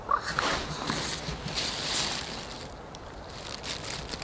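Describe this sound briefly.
Rustling and crinkling handling noise from a thin plastic tackle bag and a small winter ice-fishing rod as its nod is fitted on, coming in several bursts.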